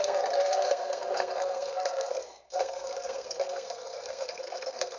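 A thin stream of water from an outdoor drinking fountain pouring into a stainless steel dog bowl, filling it with a steady, ringing splash. The sound breaks off for a moment about halfway through, then carries on.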